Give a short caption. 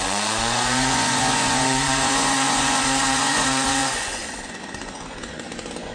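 Two-stroke '5200' chainsaw fitted with a twin-chain concrete groove-cutter bar, running and revving.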